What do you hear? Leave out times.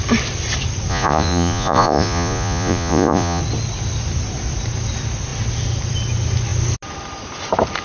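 Scattered knocks, taps and clicks of hands working with materials at a camp, over a steady high hiss.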